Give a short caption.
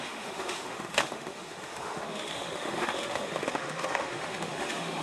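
Skateboard wheels rolling steadily over smooth concrete, broken several times by sharp clacks of the board being popped and landed in flatground tricks.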